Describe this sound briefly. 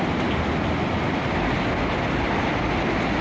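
River in flood pouring over a weir: a steady, heavy rush of churning water.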